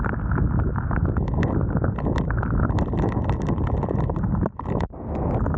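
Wind rumbling on a helmet-mounted camera's microphone while cycling in rain, with dense irregular tapping of raindrops on the camera. The rumble drops out briefly twice about four and a half seconds in.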